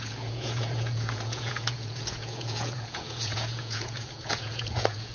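A large dog sniffing and breathing close by on a leaf-littered forest trail, with footsteps and leash knocks as short clicks, over a steady low hum.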